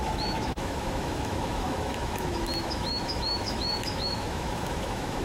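A small songbird calling in repeated short, high notes: two near the start, then a quicker run of about six a little past the middle. A steady low background rush runs underneath.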